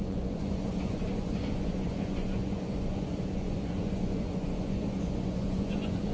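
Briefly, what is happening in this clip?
Steady low drone of the Port Link III car ferry's engines and machinery, heard aboard, with a constant low hum and a few faint clicks.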